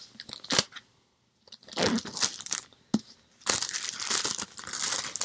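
Plastic shrink-wrap crinkling and tearing as it is peeled off a book: a short burst about two seconds in, then a longer stretch of crinkling through the second half.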